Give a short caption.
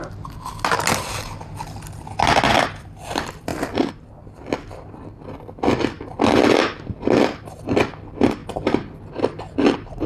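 Hard ice chunks with buckwheat grains bitten and chewed close to the microphone.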